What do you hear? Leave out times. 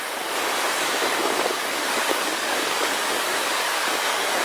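Steady rushing of a small mountain river, an even hiss of flowing water, broken now and then by a few brief sharp clicks and chirps.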